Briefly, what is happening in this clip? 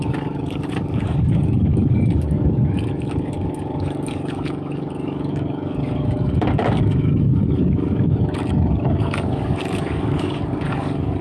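A small fishing boat's engine running steadily under way.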